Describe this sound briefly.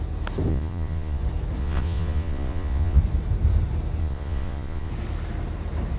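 Canal cruiser's engine running slowly with a steady low hum, while small birds chirp a few times.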